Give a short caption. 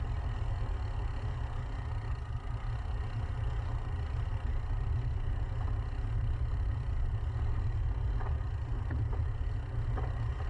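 Wind buffeting the camera's microphone and tyres rumbling over a dirt single track as a gravel bike descends: a steady, heavy low rumble with a hiss above it.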